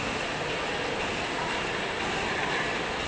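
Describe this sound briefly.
A steady, even rush of indoor background noise with a murmur of distant voices.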